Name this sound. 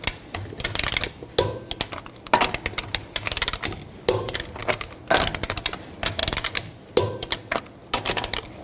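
torque wrench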